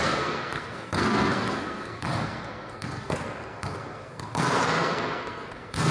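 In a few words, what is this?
volleyball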